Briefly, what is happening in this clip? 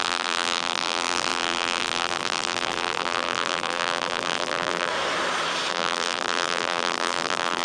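BAe ATP twin-turboprop airliner taxiing, its engines and six-bladed propellers running steadily: a loud, even drone with a hiss.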